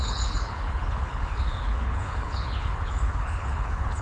ratingen, frommeskothen, waldfriedhof 02
specht mittags, im hintergrund verkehrsgeräusche der autobahn 44
soundmap nrw:
social ambiences/ listen to the people - in & outdoor nearfield recordings